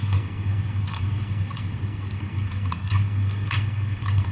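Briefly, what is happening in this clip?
Small screwdriver turning out the M.2 SSD retaining screw on a laptop motherboard: scattered small, irregular clicks and ticks of the metal tip and screw, over a steady low hum.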